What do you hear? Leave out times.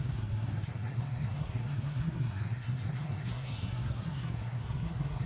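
Outdoor ambience.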